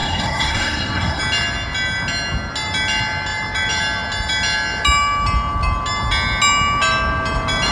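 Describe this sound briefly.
Carillon bells in a town-hall roof turret playing a tune, many overlapping bell strikes ringing on into each other. A low rumble runs underneath.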